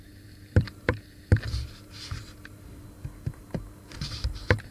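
An Amiga keyboard key in a test fixture being pressed and released by hand, giving about nine sharp, irregular clicks.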